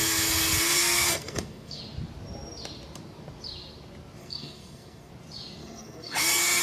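Black & Decker cordless drill spinning a microstop countersink into the screw holes of a fiberglass aircraft cowling. It runs for about two seconds, spinning up and then holding a steady pitch. It stops, and a second run starts near the end.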